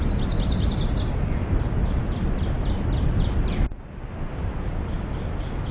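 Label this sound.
bird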